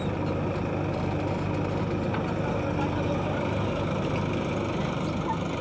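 JCB 3DX backhoe loader's diesel engine running steadily under hydraulic load as the backhoe digs and swings a loaded bucket of mud.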